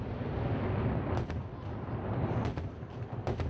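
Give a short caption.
Aerial fireworks shells bursting.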